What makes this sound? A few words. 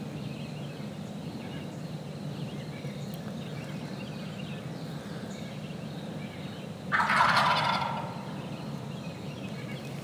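turkey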